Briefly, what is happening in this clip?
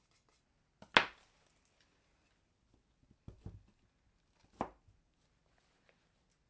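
Knocks and thumps from handling a plaster mold and clay on a worktable.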